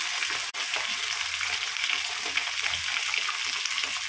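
Raw minced meat and liver sizzling in hot oil in a wok, freshly added onto browned onions; a steady, even hiss.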